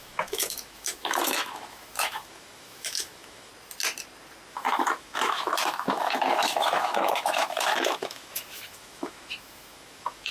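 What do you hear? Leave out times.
Plastic pens and highlighters handled close up: scattered clicks and taps, with stretches of rustling as they are picked up, turned over and set down, in irregular clusters.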